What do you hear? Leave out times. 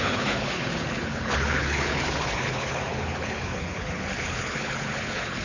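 Farm tractors' diesel engines running as a procession of tractors drives past one after another, a blue Ford among them. The engine notes shift up and down in pitch as each tractor slows and pulls on.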